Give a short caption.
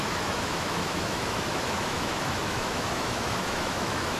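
Rushing water of a rocky jungle stream pouring over small cascades: a loud, steady, unbroken rush.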